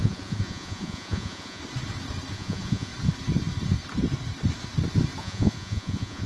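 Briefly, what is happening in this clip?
Hands tossing and pressing raw chicken pieces in dry flour in a plastic bowl, making soft irregular thuds and rustles: the dry dredge that builds a flaky, crispy coating. A steady hum runs underneath.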